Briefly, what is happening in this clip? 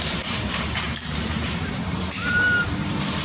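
Macaques scrambling over dry leaves and fallen branches, with several sharp snaps and rustles against a steady high hiss.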